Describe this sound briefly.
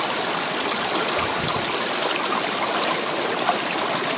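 A shallow creek's water running steadily over rocks.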